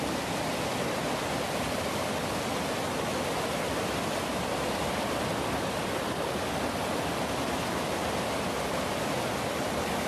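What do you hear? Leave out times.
Fast alpine mountain stream rushing and splashing over boulders in whitewater: a loud, steady rush of water.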